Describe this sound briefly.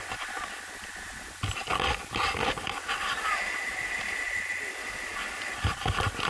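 Airflow rushing over an action camera's microphone during a tandem paraglider flight.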